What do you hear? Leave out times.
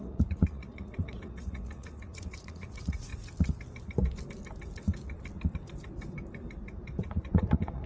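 A bicycle being rolled slowly, with rapid light ticking from its freewheel and scattered clicks and knocks.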